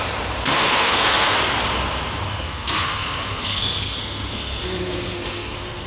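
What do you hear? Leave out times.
Badminton racket striking a shuttlecock in a large echoing sports hall.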